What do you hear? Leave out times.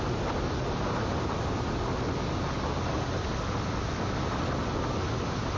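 Strong wind noise buffeting a GoPro microphone at road speed on a moving motorcycle, with the Yamaha MT-09 SP's three-cylinder engine running underneath.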